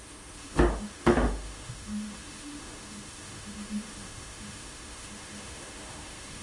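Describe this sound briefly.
Noodle gravy simmering in a metal wok.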